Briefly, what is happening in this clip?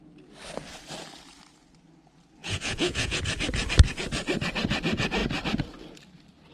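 Hand pruning saw cutting through a leafy tree branch in fast back-and-forth strokes, in two spells.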